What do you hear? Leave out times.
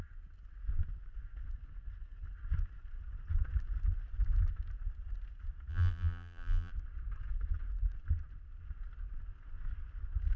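Canyon Strive mountain bike riding fast down a dusty, rocky trail: tyres rolling over dirt and loose stones, with rattles and knocks from the bike and wind rumbling on the microphone.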